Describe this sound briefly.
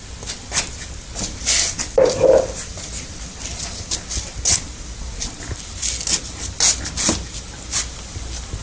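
Lumps of ghee melting with a faint, steady sizzle in a steel pot on a gas stove, with sharp clinks and scrapes of a metal spoon against the tin and pot scattered throughout.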